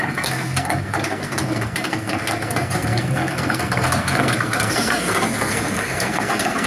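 Domestic cat purring steadily close up while being stroked, with a light crackling rustle of a hand moving over its fur.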